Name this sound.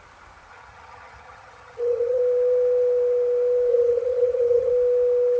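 tone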